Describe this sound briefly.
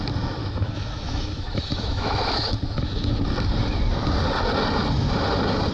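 Snowboard sliding down a snow slope: a continuous rumbling scrape of the board on the snow.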